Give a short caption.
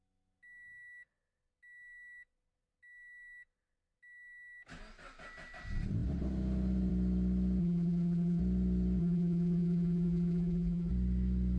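Four short beeps.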